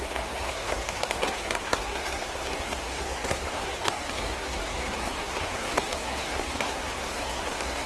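Steady rain pattering on a tarp overhead, with scattered sharp ticks of drops.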